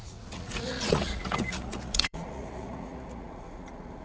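Car driving, heard from inside the cabin: a steady low hum of engine and road noise that begins abruptly about two seconds in. Before it come a few short knocks and sounds by the car.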